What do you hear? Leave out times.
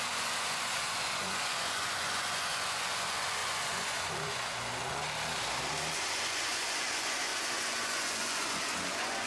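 Tatra 813 8x8 truck's diesel engine running as it works over a steep off-road slope.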